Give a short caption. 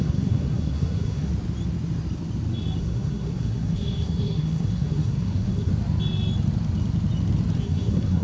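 Many motorcycle engines running together at low riding speed, a steady low rumble.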